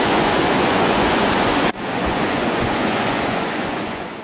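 Steady rushing of flowing river water. It breaks off abruptly about one and a half seconds in, then continues a little quieter and fades out near the end.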